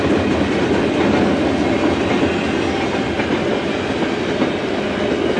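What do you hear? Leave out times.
CN double-stack intermodal train passing: the steady rumble and clatter of steel wheels on the rails as the container-laden well cars roll by.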